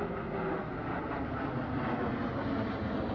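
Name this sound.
fighter jet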